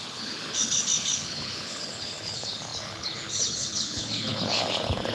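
Songbirds chirping and trilling in short high phrases over a faint steady background hush.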